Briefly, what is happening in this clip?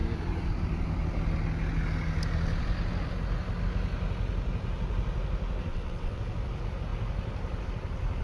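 A large tour bus's engine running as the bus pulls away, a steady low drone that slowly grows fainter.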